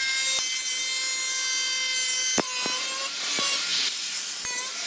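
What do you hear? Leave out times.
Thin sheet metal being scored and worked with hand tools.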